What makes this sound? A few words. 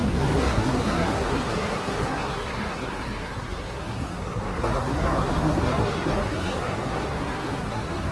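waves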